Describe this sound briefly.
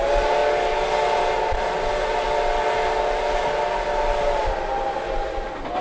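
Steam locomotive whistle blowing at the head of the train, over the train's steady rolling rumble.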